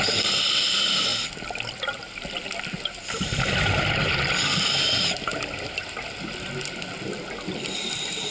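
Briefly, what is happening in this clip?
Scuba diver breathing underwater through a regulator.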